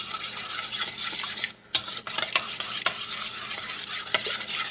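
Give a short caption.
Water and sourdough starter being stirred with a hand utensil in a mixing bowl.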